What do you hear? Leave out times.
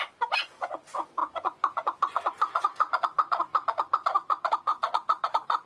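Chukar partridge calling: a few loud chuck notes.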